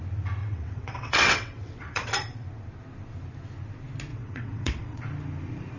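Glass bowls and a metal spoon clinking and being set down on a stone countertop: one sharp knock about one and a half seconds in, a double clink just after two seconds, then a few lighter ticks. A low steady hum runs underneath.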